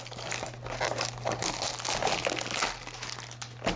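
Plastic shrink-wrap crinkling and tearing as it is worked off a cardboard trading-card box, in a run of irregular crackles, over a faint steady low hum.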